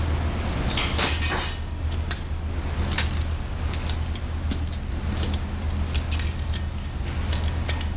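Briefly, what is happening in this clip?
Stainless steel strapping and a stainless buckle clinking and scraping as the band is wrapped around a pipe and threaded through the buckle: many irregular light metallic clicks over a steady low hum.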